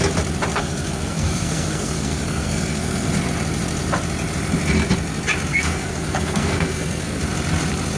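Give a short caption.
Tracked demolition excavator's diesel engine running steadily while its hydraulic jaws break up a concrete-block wall, with irregular cracks and thuds of concrete and rubble falling.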